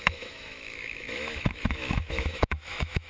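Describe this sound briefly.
Motocross bike engine revving up and falling back again and again as the rider works through the track, heard through a loosely mounted helmet camera that adds constant knocking and buffeting over the engine.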